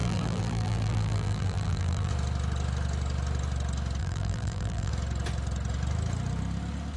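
Small diesel locomotive's engine running at a steady speed as it moves slowly past, with one sharp click about five seconds in. The engine sound drops away suddenly just before the end.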